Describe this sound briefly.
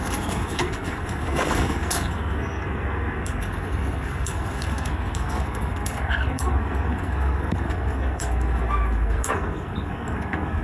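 Bird wings flapping as an Australian magpie leaves the seed on the railing and a crimson rosella flies in.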